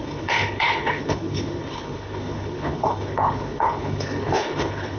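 Light clicking taps of a small plastic bowl knocked against the rim of a plastic mixing bowl as the yeast mixture is emptied into the flour: two sharper taps about half a second in, then several softer ones a couple of seconds later.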